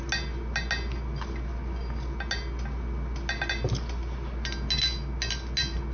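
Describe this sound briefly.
Safety wire and small hand tools clinking and tapping against a drilled steel brake rotor and its bolt heads as the wire is fed through and tucked in: clusters of sharp metallic ticks with a few louder knocks, over a steady low hum.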